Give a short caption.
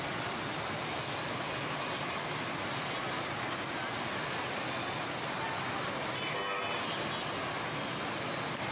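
Dense motorbike and car traffic crossing an intersection: a steady wash of small engines and tyre noise.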